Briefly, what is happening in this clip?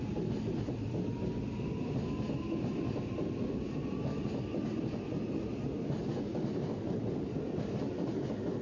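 Electric commuter train pulling away past the platform.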